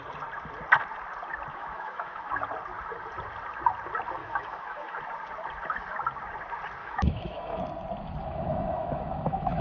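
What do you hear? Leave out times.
Underwater water noise picked up by the camera: a low rumbling, gurgling wash with scattered small clicks.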